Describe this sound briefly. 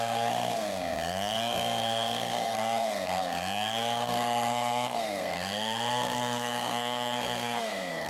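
Shinsaw chainsaw running at high revs while ripping lengthwise through a large acacia log.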